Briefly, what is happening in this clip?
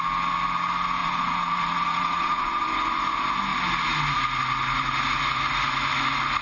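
Entropy sports racer's engine at full throttle, heard onboard: the revs climb.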